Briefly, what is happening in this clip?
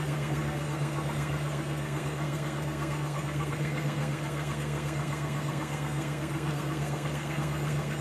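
Large band sawmill running with a steady low hum as its vertical band blade saws through a giant log.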